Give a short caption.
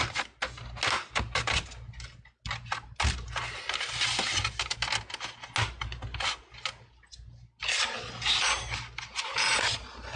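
Plastic pry tool run along the seam of an HP 17 laptop's plastic back cover, the cover's clips snapping loose in irregular sharp clicks, with stretches of plastic scraping.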